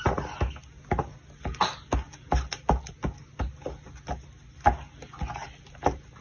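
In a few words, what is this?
paper handling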